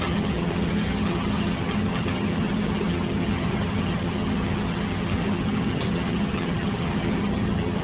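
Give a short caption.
Steady hum of a fan-type electric motor, with a constant low tone.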